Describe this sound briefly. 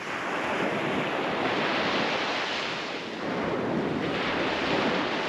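Gentle surf on a sandy beach: small waves breaking and washing up the shore.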